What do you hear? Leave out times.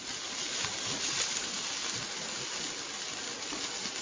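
Whole grasshoppers sizzling as they roast on a ceramic tile over an open wood fire: a steady hiss full of fine crackles and pops.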